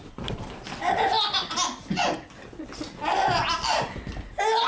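A baby laughing hard in several bursts.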